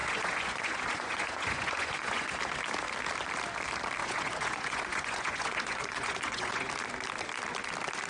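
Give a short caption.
A large crowd applauding without a break.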